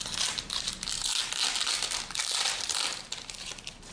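A trading card pack wrapper being torn open and crinkled in the hands: a run of crackly rustles that dies away a little before the end.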